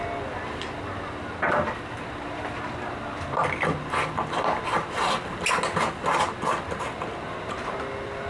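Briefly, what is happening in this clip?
A compact fluorescent bulb being twisted out of a plastic lamp socket and an LED bulb twisted in: light clicks and scraping rubs, coming in spells with quiet gaps between.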